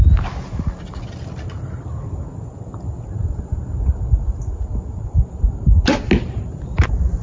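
Hoyt Alpha Max 32 compound bow being shot: after some quiet handling, two sharp loud cracks of the string and arrow on release come about a second and a half apart, each followed a fraction of a second later by a quieter snap.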